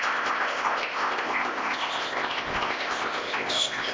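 A crowd of people applauding steadily, many hands clapping at once.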